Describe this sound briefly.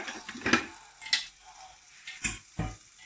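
A silicone spatula clicking and scraping against the batter bowl and waffle plate.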